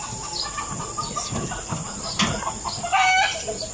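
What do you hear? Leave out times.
A chicken clucking.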